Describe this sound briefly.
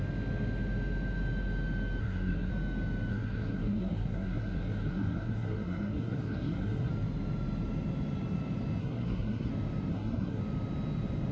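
Airbus A330 jet engines heard from inside the cabin.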